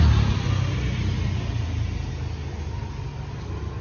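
Low rumble of a passing road vehicle, loudest at the start and fading away.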